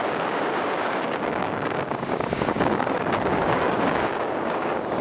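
Wind buffeting the microphone of a speedboat under way, over the rush of water and the boat's motor, steady throughout.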